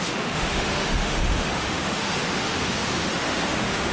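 Steady, even rush of a small river's flowing water.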